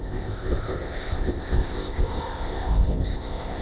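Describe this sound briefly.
IGR 7000 series electric train pulling out along the platform.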